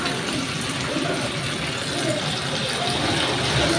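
Masala-coated fish pieces shallow-frying in hot oil in a pan, with a steady sizzle.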